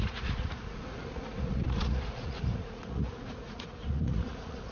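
Honeybees buzzing around an open hive, a steady hum, with a few brief low rumbles.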